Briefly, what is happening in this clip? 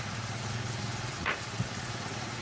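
Steady low hum that swells and fades.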